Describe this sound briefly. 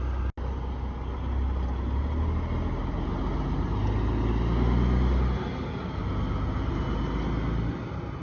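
Semi-truck diesel engines running as the rigs pull past one after another.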